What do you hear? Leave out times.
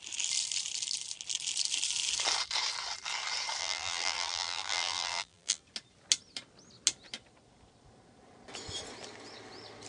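Stainless steel hand coffee grinder being cranked.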